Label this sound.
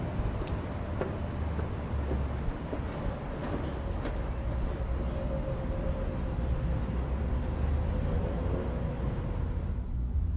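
city ambience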